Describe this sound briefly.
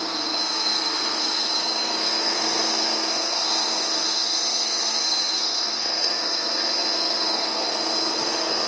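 Gearbox test rig running steadily: an electric motor driving a gearbox through a shaft coupling into a dynamometer. It gives a constant machine hum with a steady high whine over it.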